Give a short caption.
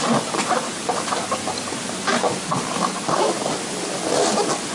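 A long latex 260 modelling balloon being twisted and worked by hand: faint, irregular squeaks and rubbing of the rubber.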